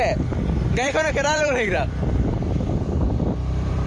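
Motorcycle in motion, a steady low rumble of engine and riding noise, with a voice calling out twice over it.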